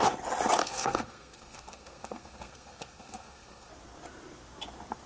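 Handling noise on a workbench: about a second of rustling with two sharp clicks, then faint scattered ticks as small parts and tools are moved about.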